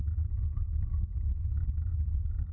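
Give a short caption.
Wind buffeting the microphone of a bicycle-mounted action camera, with tyre noise from the road, as the bike coasts downhill: a steady loud low rumble.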